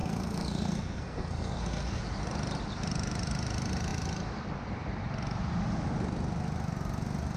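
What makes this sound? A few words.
go-kart engine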